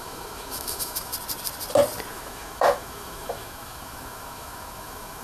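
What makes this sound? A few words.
spoon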